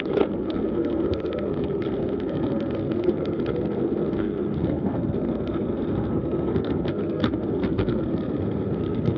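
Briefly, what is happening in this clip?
Road bike rolling on rough asphalt, heard from a bike-mounted camera: steady tyre and road hum mixed with wind rush, with small clicks and knocks from bumps in the road surface.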